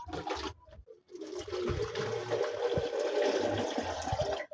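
Water poured from a cup into a plastic jug, a steady splashing stream lasting about three seconds. A few light knocks come first, as the cup is dipped into the bucket.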